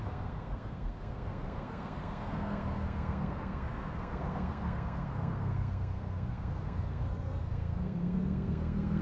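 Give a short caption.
City street traffic: motor vehicles running and passing on the road alongside.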